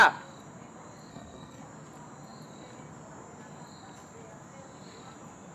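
Night insects, such as crickets, chirping steadily: a continuous high trill with softer chirps repeating about once a second. A brief loud burst sounds right at the start.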